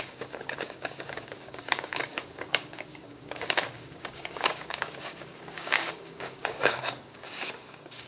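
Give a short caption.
Sheet of printed paper rustling and crinkling as hands fold and crease it into a gift bag, in irregular crackles of varying loudness.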